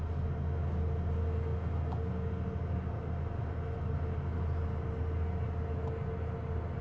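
Cruise ship glass elevator car travelling between decks: a steady low hum with a fainter steady higher tone over it.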